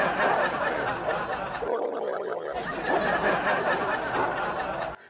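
A loud, dense clamour of many voices at once, a crowd in commotion, cutting off abruptly near the end.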